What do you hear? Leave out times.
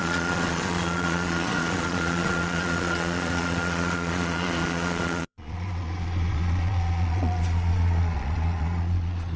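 Heavy diesel dump trucks running under load at low speed, a steady low engine drone.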